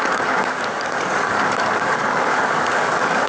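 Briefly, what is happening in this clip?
Heavy rain pouring down in a steady hiss, with many sharp ticks of single drops striking close by.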